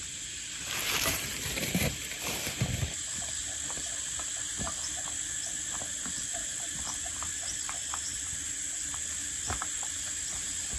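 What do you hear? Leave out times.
Steady high-pitched chorus of insects.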